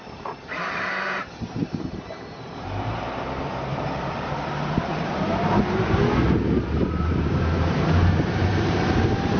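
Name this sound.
outboard motor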